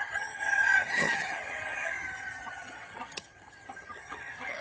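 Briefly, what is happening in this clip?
Domestic chickens clucking in runs of short calls, with a rooster crowing.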